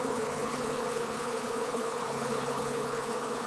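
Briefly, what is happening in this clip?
Steady, dense buzzing of a large mass of honeybees at the hive entrance, many taking wing at once as the colony swarms out of the hive.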